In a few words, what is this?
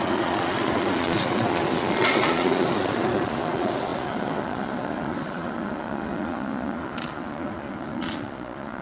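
tram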